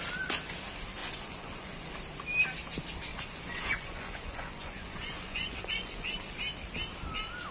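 Birds calling: a short whistled note that rises then falls, heard twice, and a quick run of about seven high chirps a little after five seconds in. Scattered light crackles of feet on dry leaf litter.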